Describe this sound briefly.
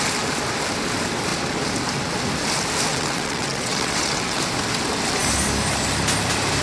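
Small boat motors running steadily under way, with wind and water rushing past.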